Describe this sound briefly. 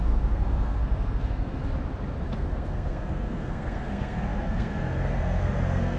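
Town-centre road traffic: motor vehicle engines running and passing, a continuous low rumble.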